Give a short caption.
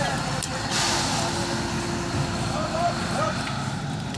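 A 140-ton railway crane's engine running steadily while it lifts a wagon.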